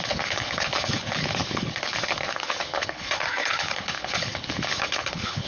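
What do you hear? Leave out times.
Corn roasting over an open cooking fire: dense, rapid crackling and popping that runs on without a break.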